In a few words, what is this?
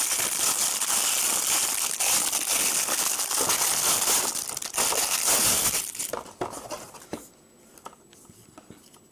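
plastic packaging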